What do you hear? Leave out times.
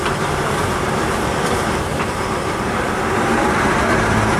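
DAF truck's diesel engine and road noise heard from inside the cab while driving slowly.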